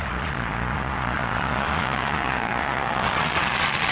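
Airbus A320's jet engines on final approach, a steady rushing roar that swells slowly as the airliner comes closer.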